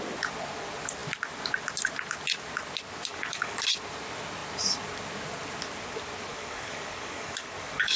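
Forks and spoons clinking and scraping against metal plates while eating: a quick run of sharp clinks for a few seconds, then a scattered few more near the end.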